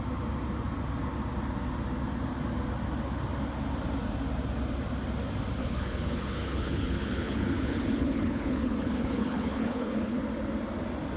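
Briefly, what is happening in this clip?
LNER Class 91 electric locomotive running steadily with a loud, even drone from its cooling fans and equipment.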